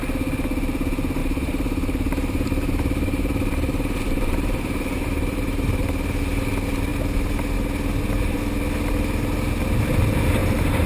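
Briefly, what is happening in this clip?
Motorcycle engine running at low road speed, with a steady low wind rumble on the microphone.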